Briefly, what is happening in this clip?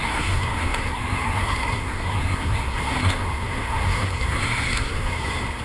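Sea water splashing and sloshing around a kayak as it is paddled through choppy surf, over a steady low wind rumble on the microphone. A few sharp clicks stand out.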